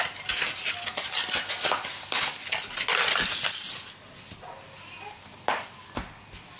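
Rustling and light clicks and taps from a pair of children's leggings being handled and unfolded on a table: a run of small sharp clicks in the first half, a longer rustle about three and a half seconds in, then only a couple of faint clicks.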